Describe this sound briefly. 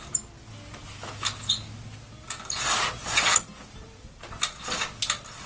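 Horizontal window blind worked by its pull cord.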